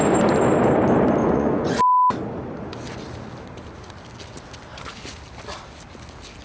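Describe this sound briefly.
Pistol shots.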